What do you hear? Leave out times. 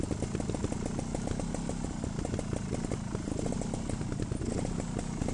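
Trials motorcycle's single-cylinder engine running at low revs while riding a rough trail. The revs rise and fall over and over with the throttle, and choppy knocks and rattles run through it.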